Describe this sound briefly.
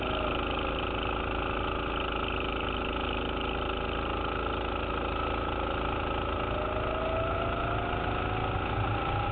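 Go-kart engine running at a steady pitch while the kart takes a corner.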